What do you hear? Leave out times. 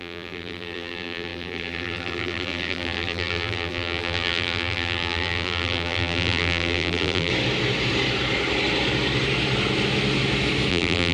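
Class 52 'Western' diesel-hydraulic locomotive working hard on full power, its twin Maybach engines growing steadily louder as it approaches.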